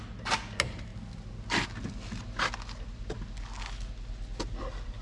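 Footsteps over a low steady hum: about six separate steps or knocks, unevenly spaced roughly a second apart.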